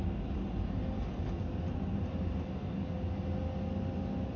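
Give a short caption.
Caterpillar 320D2 hydraulic excavator heard from inside its cab: the diesel engine runs steadily while the boom and bucket work. A whining tone rises above the engine rumble at times, and the level swells slightly now and then.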